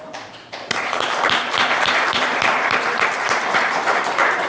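A congregation applauding, with one person's loud, regular claps close by, about three a second, standing out over the crowd until well past the middle.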